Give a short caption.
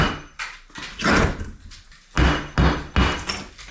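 Irregular thuds, knocks and clatter of wall demolition: plasterboard panels and cornice being knocked off and broken away.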